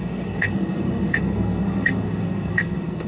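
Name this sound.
turn signal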